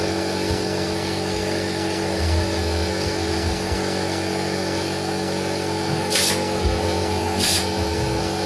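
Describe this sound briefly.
Pneumatic nail gun driving nails into wooden slats.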